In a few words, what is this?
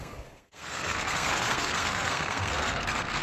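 rain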